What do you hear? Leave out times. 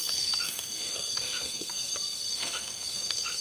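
Night insect chorus.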